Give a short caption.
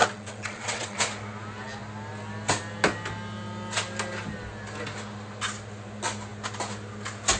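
Irregular sharp clicks and knocks of a Nerf battle: blasters being primed and fired, and foam darts hitting furniture and boxes.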